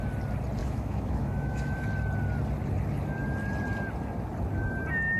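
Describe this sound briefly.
A flock of birds calling.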